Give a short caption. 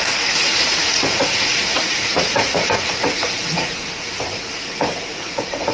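Boiled water poured into a hot pan of fried onion masala and mashed potato sizzles.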